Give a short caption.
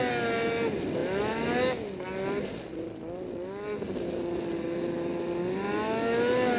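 Ski-Doo snowmobile engine revving up and down over and over.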